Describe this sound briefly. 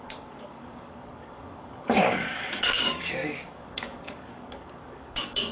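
Steel open-end wrench clinking and clanking against the nuts and threaded steel rods as nuts are tightened on the alternator hub. The clinks come irregularly, singly and in short clusters, some ringing briefly.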